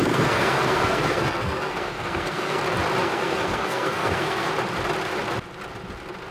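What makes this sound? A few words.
thunderstorm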